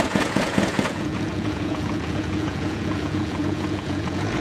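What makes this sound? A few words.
tractor engine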